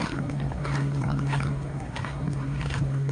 Soundscapes > Nature
walk in park
Walking in a park with a gravel trail near water
field-recording, foot, footstep, footsteps, gravel, nature, park, step, steps, walk, walking, water